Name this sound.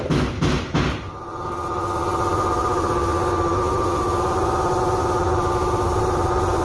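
motor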